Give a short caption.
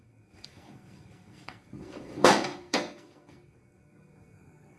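Piston being tapped down through a ring compressor into a bore of a Mitsubishi 4D56 diesel block with a hammer handle.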